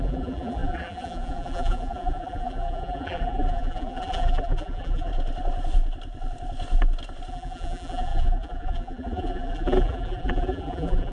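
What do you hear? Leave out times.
Motorcycle engine running as the bike rides along a bumpy dirt trail, with scattered rattles and knocks from the bike over the rough ground.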